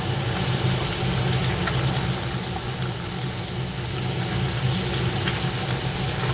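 Tilapia pieces sizzling and bubbling in oil and sauce in a frying pan, with a few light clicks of a utensil against the pan as the fish is turned. A steady low hum runs underneath.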